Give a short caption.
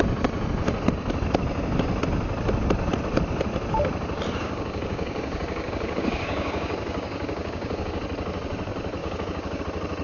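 Motorcycle engine running under wind rush on the camera microphone.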